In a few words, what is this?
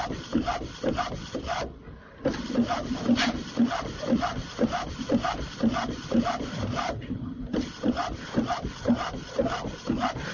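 printer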